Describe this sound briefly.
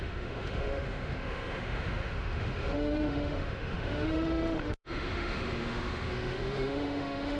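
Can-Am Maverick X3 side-by-side's turbocharged three-cylinder engine revving up and down again and again as the throttle is worked on a dirt trail, over a steady rumble of tyres and wind.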